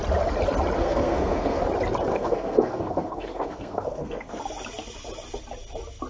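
Rushing, gurgling water with a low rumble underneath. About two-thirds of the way through it thins out and faint high steady tones come in, then it cuts off abruptly shortly before the end.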